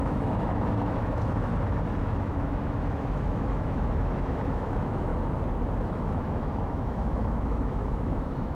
bergen: marktstraße - the city, the country & me: cobbled road
cars passing on the cobbled road
the city, the country & me: march 5, 2013